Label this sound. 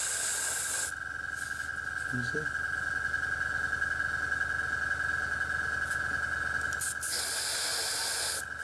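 airbrush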